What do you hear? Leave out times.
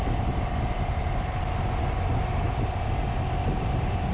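Ural sidecar motorcycle's air-cooled flat-twin engine running at road speed under heavy wind and road rumble, heard from the moving sidecar.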